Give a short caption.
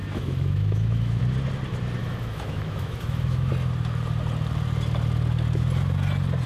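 Toyota 4Runner's V6 engine running at low revs while the truck crawls over trail rocks, its low note rising and falling with the throttle.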